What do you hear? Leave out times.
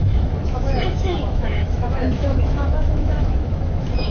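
Inside an Edison Motors Smart 093 electric bus on the move: a steady low rumble of road and running gear, with voices mixed in.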